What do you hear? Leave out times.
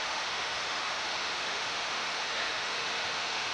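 Steady rushing hiss of air noise on a Boeing 787-9 flight deck in descent, with flaps 5 set.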